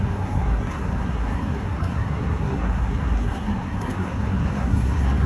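Steady low rumble of vehicle engines running, with a constant low hum, from a line of trucks towing boats.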